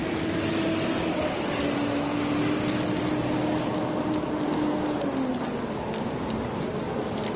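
Car driving: steady road noise with an engine hum that drops in pitch about five and a half seconds in as the car slows.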